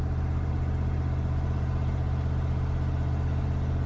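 Ford 302 V8 with Holley Sniper EFI idling steadily.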